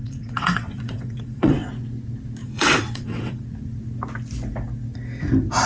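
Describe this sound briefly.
Mouth sounds of someone sipping and tasting sparkling water: sips, swallows and lip smacks, heard as scattered short sounds and clicks.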